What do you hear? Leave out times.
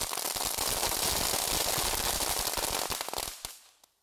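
A faint steady hiss.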